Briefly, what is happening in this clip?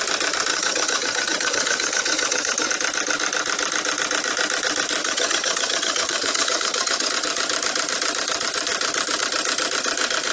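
Homemade single-cylinder piston engine with a cam-operated valve and flywheel, running steadily on vacuum with a rapid, even mechanical clatter; it is pretty quiet. The refrigerator compressor that supplies the vacuum hums alongside it.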